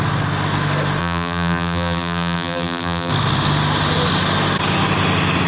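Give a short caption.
Kubota tractors' diesel engines running steadily as they churn a flooded rice paddy.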